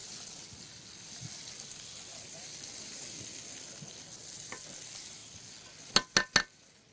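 Egyptian sausage and vegetables sizzling in a frying pan while being stirred with a silicone spatula. About six seconds in come three quick, sharp taps, and then the sizzle fades away.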